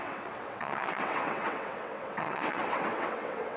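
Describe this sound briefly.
Impact pile driver hammering piles for a bridge foundation.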